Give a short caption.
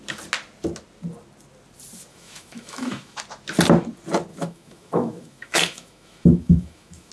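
Hands breaking firm tart dough into lumps and pressing them together on a silicone baking mat: irregular soft thuds as pieces are set down and pressed, with short tearing and crackling noises between them.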